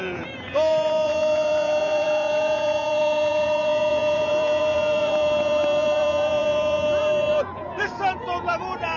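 Stadium goal horn sounding one long, unwavering note for about seven seconds after a goal, starting about half a second in and cutting off suddenly.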